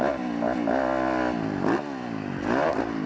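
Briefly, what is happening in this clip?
Motocross bike's engine heard from on the bike, revving up and dropping back again and again as the throttle is opened and shut through the gears, with occasional knocks.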